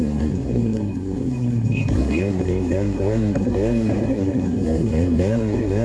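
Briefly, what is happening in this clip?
Two-stroke snowmobile engine running at a steady idle.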